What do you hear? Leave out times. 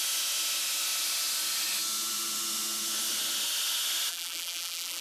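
2x72 belt grinder running with a steel knife blade pressed against the belt, roughing in the edge bevel at a steep angle: a steady, even grinding hiss over a constant motor tone.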